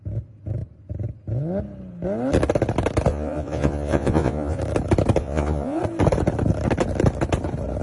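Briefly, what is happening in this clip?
Mk5 Toyota Supra's turbocharged inline-six revved hard and held high with a dense crackle of exhaust pops and bangs.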